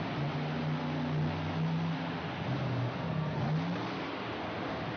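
Monster truck's V8 engine revving hard under load, its pitch climbing and dropping several times.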